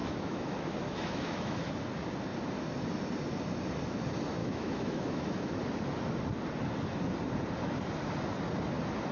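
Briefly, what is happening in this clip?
Surf washing against the shore in a steady rush, with a few louder washes, and wind buffeting the microphone.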